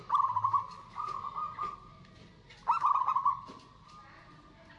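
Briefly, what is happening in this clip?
Zebra dove (perkutut) cooing over and over.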